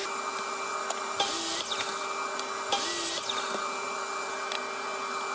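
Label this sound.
dust collector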